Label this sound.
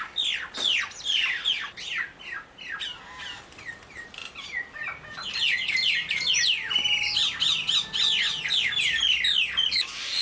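myna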